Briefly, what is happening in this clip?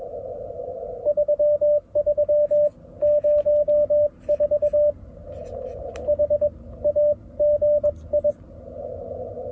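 Morse code (CW) received on an Icom IC-705 transceiver: a single steady tone of about 600 Hz keyed in dots and dashes, with filtered band noise hissing in the gaps between groups. The code is the other station's reply giving its location, 'HR QTH JCC 3304 HAGI HAGI CITY BT'.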